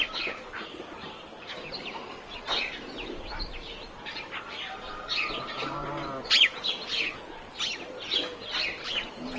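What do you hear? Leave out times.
Small birds chirping in quick, scattered calls over a grazing flock of sheep.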